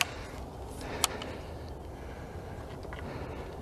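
Two sharp clicks about a second apart, then a few faint ticks, over a steady low background rumble: the frame and handle of a fishing landing net being handled and fitted together.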